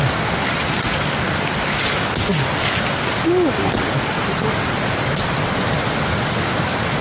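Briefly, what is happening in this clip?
Insects keeping up a steady high-pitched drone, with about five sharp clicks or knocks scattered through it.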